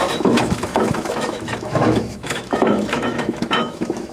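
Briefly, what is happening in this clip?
Metal parts clinking, clattering and scraping as they are worked loose and handled underneath a steam traction engine's firebox, with repeated irregular strikes.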